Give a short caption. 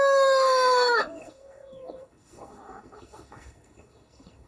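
A rooster crowing: a few short notes.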